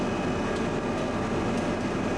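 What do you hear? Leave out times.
Foshan Keli SJ135/150 twin-screw PS sheet extrusion line running.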